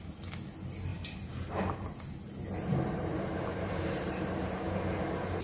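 Oil heating in an unglazed clay pot: a faint, low hiss that grows a little stronger about halfway through as small bubbles start to form, with a few light ticks early on.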